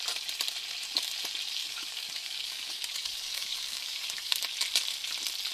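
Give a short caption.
Fish and bacon frying in a cast-iron pan over a campfire: a steady sizzling hiss with many small scattered pops.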